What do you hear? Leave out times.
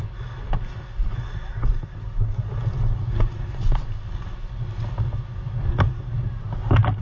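A low steady rumble on a body-worn camera's microphone.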